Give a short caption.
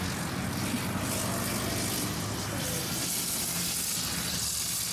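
Small go-kart engine running laps at a distance, its note rising and falling as it goes round the track.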